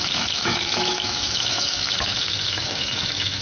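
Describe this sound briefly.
Chopped onion sizzling in hot oil in an enamelled pot, being sautéed until golden brown. A steady hiss runs throughout, with frequent short scrapes and taps of a wooden spatula stirring against the pot.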